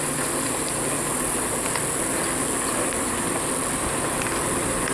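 Steady high-pitched insect chorus over a low rumble of a bicycle rolling on asphalt, with a few faint ticks.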